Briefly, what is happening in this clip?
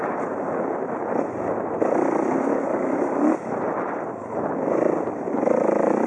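2011 Kawasaki KX450F's single-cylinder four-stroke engine under way, heard from a helmet-mounted camera.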